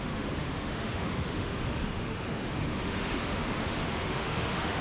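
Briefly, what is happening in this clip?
Burney Falls waterfall plunging into its pool: a loud, steady rush of falling water.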